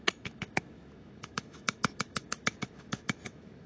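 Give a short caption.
A quick series of sharp, hard taps.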